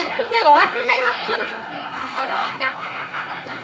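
Several people talking at once: background chatter of voices, clearest in the first second or so, then softer.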